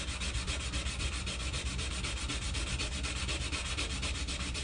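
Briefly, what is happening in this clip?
A cane clarinet reed rubbed by hand on sandpaper laid over a glass plate, a dry scratchy sanding sound.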